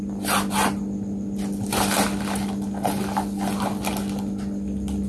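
Cardboard phone packaging and its plastic and tissue wrapping being handled, with a few short rustles and crinkles, over a steady low hum.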